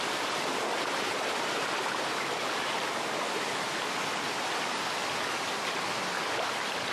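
Muddy floodwater from a violent thunderstorm rushing across a flooded parking lot in a steady wash, with a few faint ticks in the second half.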